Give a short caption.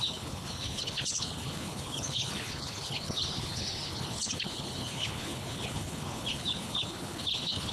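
Birds chirping: many short, sharp, high-pitched chirps in irregular clusters, over a faint steady low background noise.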